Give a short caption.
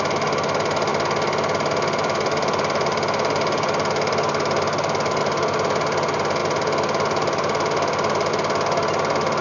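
Cine film projector running with a steady, unchanging mechanical noise.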